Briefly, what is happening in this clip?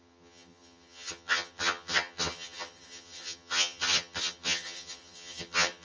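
A deck of oracle cards being shuffled by hand.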